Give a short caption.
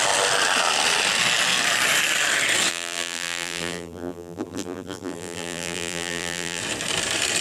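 Vintage AHM HO-scale diesel switcher model running on the track, its small electric motor and gears whirring with a gritty, rattling sound.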